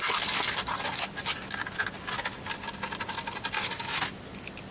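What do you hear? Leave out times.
Handling noises of a small plastic toy and its stand: irregular clicks and scratching as a small screwdriver works the screws.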